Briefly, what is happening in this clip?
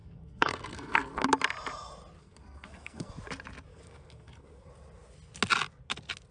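Rocky soil and stones being dug and scraped by hand.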